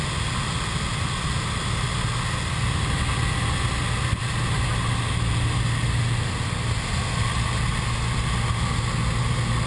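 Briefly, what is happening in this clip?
Small propeller plane's engine droning steadily, heard from inside the cabin.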